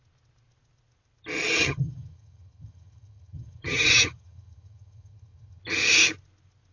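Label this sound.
barn owlet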